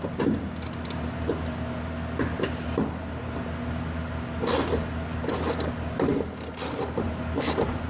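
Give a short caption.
Hand ratchet working on a car's seat-belt anchor bolts: irregular clicks and short runs of metal knocks, over a steady low hum.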